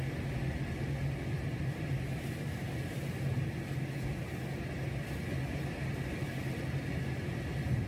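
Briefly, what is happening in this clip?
Steady engine and road rumble of a car driving at an even pace through town streets, heard from inside the cabin.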